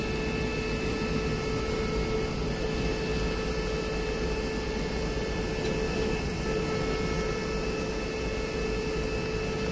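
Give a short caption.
Double-deck passenger coaches rolling slowly past as the train departs: a steady rumbling noise with a constant hum and a few thin high whines from the coaches.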